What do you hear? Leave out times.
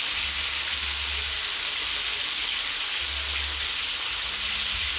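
Marinated whole tilapia laid into hot oil in a frying pan.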